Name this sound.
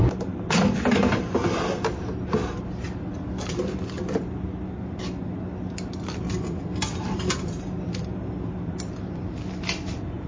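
machine hum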